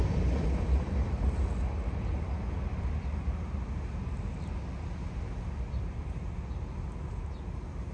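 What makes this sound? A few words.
freight train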